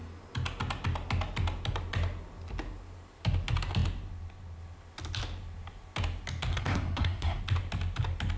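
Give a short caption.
Typing on a computer keyboard in bursts of keystrokes.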